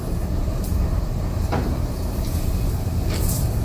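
A few faint knocks and scrapes from hands working the gas cylinder valve on a flash point tester, over a low steady hum.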